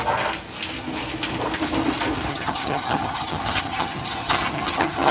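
HO scale 2-4-0 model steam locomotive, remotored with a CD-drive motor and brass flywheel, running along the track: a faint motor hum under irregular clicking and rattling of the wheels and the log car on the rails.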